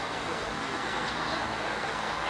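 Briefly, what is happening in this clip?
Diesel engine of a Mack tractor-trailer running steadily, under a steady hiss.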